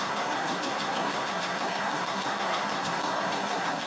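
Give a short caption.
A fly cutter in a Rockwell milling machine's horizontal spindle taking a roughing pass across a metal bar: a steady cutting noise with a fast, even rhythm of cutter strikes. The cut runs smooth and stable, with no chatter.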